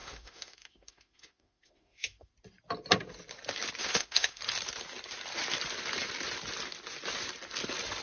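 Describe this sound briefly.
Packaging being handled and crinkled, with irregular clicks and rustles and some tearing.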